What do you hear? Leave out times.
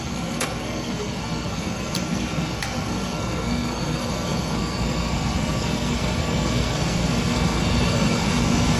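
Shoe-repair machinery running steadily. First comes an outsole stitching machine.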